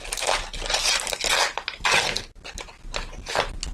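Gift wrapping being torn open and crumpled by hand, crinkling in irregular bursts with a short lull about halfway through, as a small parcel is unwrapped.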